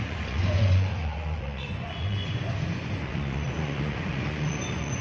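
Inside a city bus while it moves: steady low engine hum with road and traffic noise, swelling briefly about half a second in.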